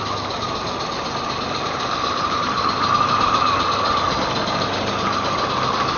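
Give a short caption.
Live-steam garden-railway locomotive and its coaches running on the track.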